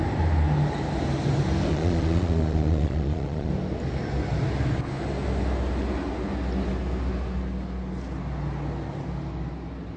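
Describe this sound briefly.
A steady low engine rumble, like a motor vehicle running nearby, swelling and easing slightly.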